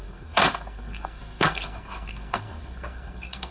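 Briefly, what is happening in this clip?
Bottom cover of a Lenovo Yoga 7 14ITL5 laptop being pried off with an opening tool.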